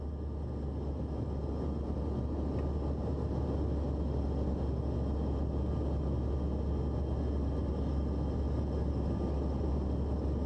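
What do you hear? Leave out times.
Steady cabin noise of a Bombardier CRJ-900 jet in flight, heard from inside the cabin.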